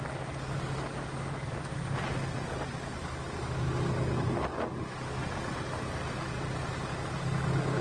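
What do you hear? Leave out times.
Snowmobile engine running as the machine is ridden along a snowy trail: a steady hum with a rushing noise, swelling louder and easing off several times.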